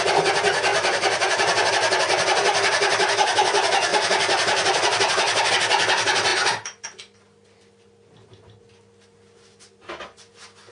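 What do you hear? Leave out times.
A fine-toothed hand saw cutting through a small piece of wood held in a clamp.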